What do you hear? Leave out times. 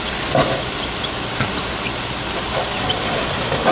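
Flour-dredged morel mushrooms frying in hot oil in a pan: a faint, steady sizzle with a few small pops scattered through it.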